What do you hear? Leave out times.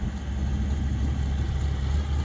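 Classic pickup truck's engine running at low speed as the truck rolls slowly past, a steady low rumble throughout.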